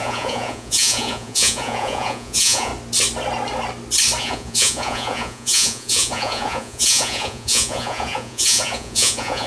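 4xiDraw pen plotter, driven by stepper motors with a micro servo lifting the pen, drawing: a sharp scratchy sound repeats about every one and a half seconds, each followed by a softer one, over a steady low hum.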